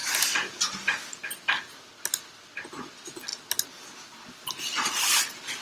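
Computer mouse clicking a few times, with short soft hissy rustles in between.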